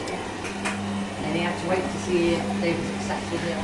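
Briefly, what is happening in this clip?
Beko front-loading washing machine on a 30° mini wash.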